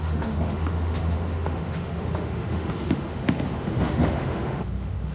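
Tennis rally on a hard court: a few sharp knocks of the ball being struck and bouncing, with quick footsteps on the court surface, over a steady low hum.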